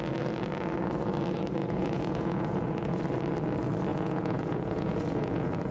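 Rocket engine exhaust from a launch vehicle climbing away: a steady rumble with a dense crackle running through it.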